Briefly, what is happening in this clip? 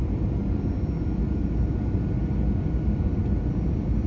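Airbus A321 cabin noise on approach: a steady rumble of airflow and jet engines, with faint high whines that drift slightly in pitch.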